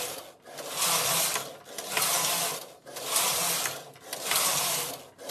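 Silver Reed punchcard knitting machine carriage pushed back and forth across the needle bed, knitting plain rows. About six passes, each a sliding mechanical run of about a second, with a brief pause at each turn.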